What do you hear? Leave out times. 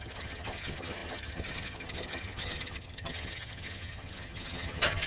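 Steady rushing noise of the street or vehicle kind, with a low hum under it and a few sharp knocks.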